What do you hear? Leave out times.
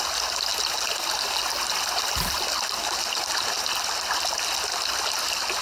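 Soft rain falling steadily: an even hiss of many fine drops.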